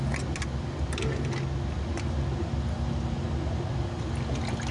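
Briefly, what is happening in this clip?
An engine running steadily nearby, a low even hum.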